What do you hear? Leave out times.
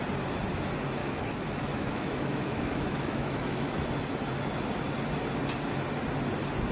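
Steady drone of rotational moulding factory machinery: a low hum over a broad hiss, with a few faint clicks.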